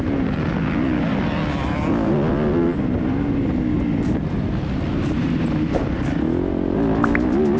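Motocross bike engine revving up and down continually as it is ridden hard around a dirt track, heard from an onboard camera.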